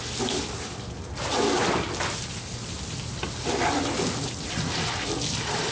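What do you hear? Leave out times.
Water running from a garden hose at an outdoor spigot, spraying and splashing onto concrete.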